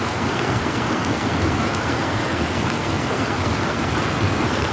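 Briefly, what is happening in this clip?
A steady, even hiss like rain falling, with no clear strokes or rhythm.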